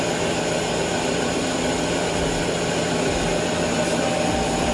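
Electric overhead crane hoist running steadily with a constant hum while it lifts a CNG cylinder assembly.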